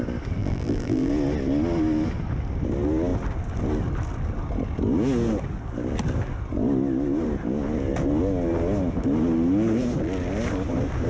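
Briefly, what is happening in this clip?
Enduro dirt bike engine, heard from the rider's helmet, revving up and dropping back again and again as the rider works the throttle through the ride.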